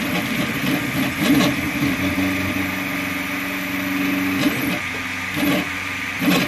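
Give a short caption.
Homemade 3D printer running a print: its stepper motors whine and buzz in quickly changing pitches as the print head moves back and forth.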